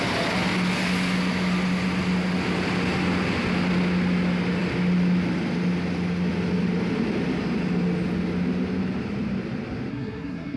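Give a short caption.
Passenger train running past along the platform.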